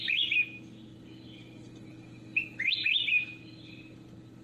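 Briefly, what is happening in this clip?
Ruby-throated bulbul (kutilang emas) singing.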